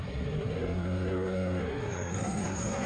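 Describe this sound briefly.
Street traffic: a car engine running and accelerating past over a steady low rumble.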